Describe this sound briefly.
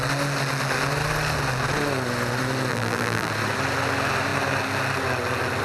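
Yuneec Typhoon Q500 quadcopter's electric motors and propellers humming steadily, heard from on board the drone.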